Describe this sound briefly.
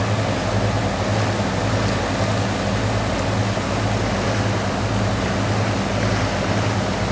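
Boat engine running steadily under way with a low, even throb, over the rush of water.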